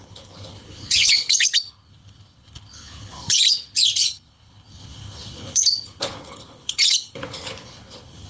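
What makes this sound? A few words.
lovebird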